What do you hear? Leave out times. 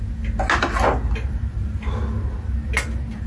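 Hermle Comtoise wall clock's pendulum movement ticking steadily.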